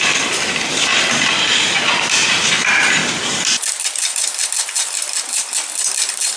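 Braided fishing line being wound as a center serving onto a bowstring by spinning a grooved wooden serving jig around the string: soft rubbing at first, then, from about four seconds in, a fast run of light ticks as the jig circles the string.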